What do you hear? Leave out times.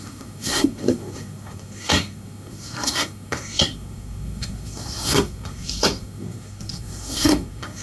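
A stack of photo postcards leafed through by hand, one card at a time.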